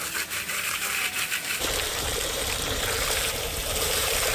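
A few rattling clicks, then, about two seconds in, a garden hose spray nozzle starts gushing water steadily onto a plastic waterer dish and into a bucket.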